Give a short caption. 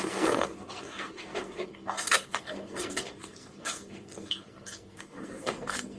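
Close, faint eating sounds of a person chewing and slurping forkfuls of steamed noodles with melted cheese: irregular wet mouth clicks and smacks.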